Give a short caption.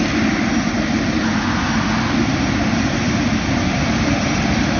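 Boeing 777's turbofan engines running at taxi power as the jet rolls slowly past: a steady jet whine over a rumble.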